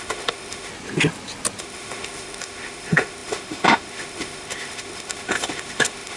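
Scattered small clicks and taps of a screwdriver and hands working the plastic latch connectors on a Honda D17A engine's ignition coils, with one louder knock about three and a half seconds in.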